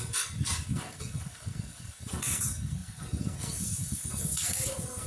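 Kitchen clatter: dishes and utensils knocking and clinking a few times over a steady low rumble.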